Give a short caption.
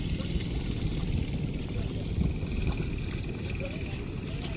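Pair of oxen dragging a plough through flooded paddy mud: steady low sloshing of hooves and plough in water and mud, under a constant low rumble of wind on the microphone.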